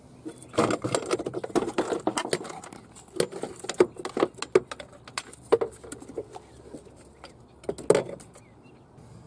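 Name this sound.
metal parts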